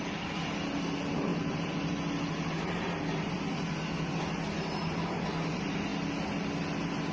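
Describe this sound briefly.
Tata Hitachi long-reach excavator's diesel engine running steadily while its boom is worked, a constant low drone with no change in pitch.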